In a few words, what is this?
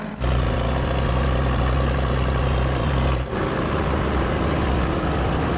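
tractor engine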